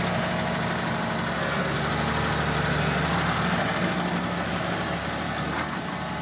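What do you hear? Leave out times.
John Deere 6170R tractor's six-cylinder diesel running steadily at about 1500 rpm under ploughing load, pulling a five-furrow plough through the soil.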